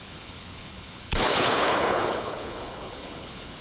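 A single AR-15 rifle shot about a second in, sharp and loud, followed by an echo that dies away over about a second and a half.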